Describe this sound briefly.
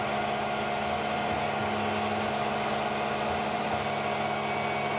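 Tormach PCNC CNC mill spindle driving an end mill through a metal part under flood coolant: a steady machining drone with a constant whine from the spindle and cut, and the hiss of coolant spray.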